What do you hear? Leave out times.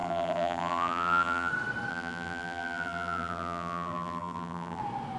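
Emergency vehicle sirens wailing faintly, more than one at once.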